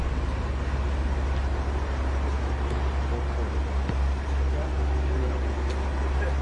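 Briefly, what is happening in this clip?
Steady low rumble of an idling vehicle engine with street traffic noise, and indistinct voices murmuring now and then.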